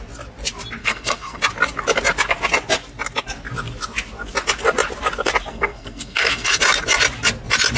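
Ratchet wrench clicking in quick, uneven runs as bolts on a lawn mower engine are turned, with light metal scraping between.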